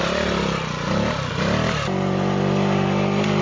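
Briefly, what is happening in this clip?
Small two-stroke moped engine revving hard, its pitch climbing and holding high.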